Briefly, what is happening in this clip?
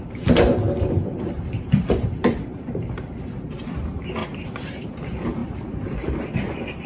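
French bulldog puppies moving about and playing in their pen: scattered light knocks and clicks of paws and toys on the floor.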